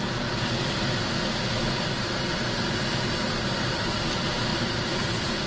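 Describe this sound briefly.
A fan running with a steady hum and whoosh.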